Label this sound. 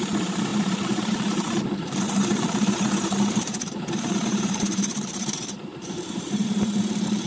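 wood lathe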